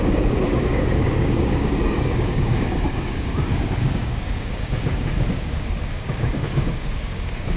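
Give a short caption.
GO Transit bilevel passenger coaches rolling past at close range.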